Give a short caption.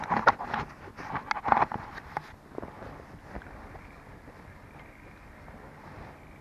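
Rustling and clattering of hands handling fishing gear in a boat.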